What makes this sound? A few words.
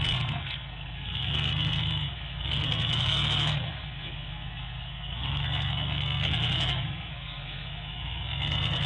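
engine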